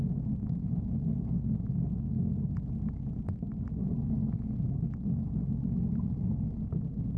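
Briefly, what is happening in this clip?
Jet ski running at speed through choppy water: a steady, low, muffled rumble of engine and hull with water rushing past, and occasional sharp knocks as the hull slaps the chop.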